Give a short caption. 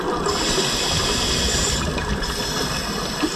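Scuba diver breathing through a regulator, heard underwater.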